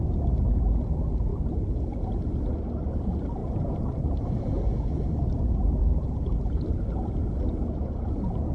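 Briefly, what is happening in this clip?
Underwater ambience: a steady low rumble and wash of water.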